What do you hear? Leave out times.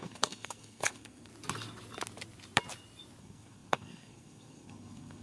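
Basketball play on an outdoor asphalt court: sharp single knocks at uneven intervals as the ball bounces on the pavement, starting with a dunk on the hoop's metal rim.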